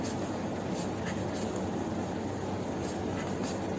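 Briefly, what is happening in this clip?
Pen drawing on paper: several short scratching strokes as zigzag resistor symbols are sketched, over a steady low background hiss.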